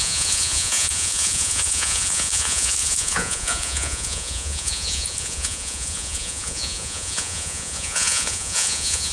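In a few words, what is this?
cooking fish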